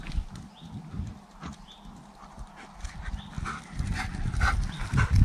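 Footsteps of a person and a dog walking on an asphalt path, an uneven run of soft knocks and light clicks, heavier about four and a half seconds in.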